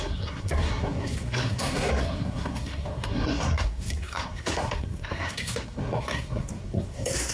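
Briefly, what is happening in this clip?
A person biting and chewing segments of a freshly peeled orange: irregular wet mouth clicks and smacks.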